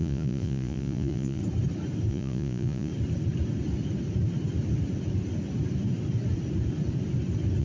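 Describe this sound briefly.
Steady low rumble inside a jet airliner's cabin, engine and airflow noise during the climb after takeoff.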